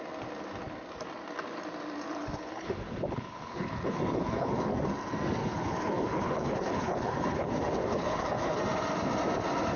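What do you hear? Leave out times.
Talaria Sting TL4000 electric motorbike riding, its motor whining and gliding up and down in pitch with speed.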